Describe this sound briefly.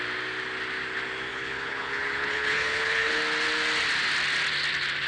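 Motorcycle engine heard from the bike. Its revs climb and fall back several times as the throttle is opened and rolled off through bends, over a steady rush of wind and road noise.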